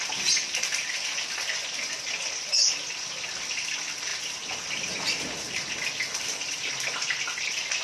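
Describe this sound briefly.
Gas stove burner hissing steadily under a wok.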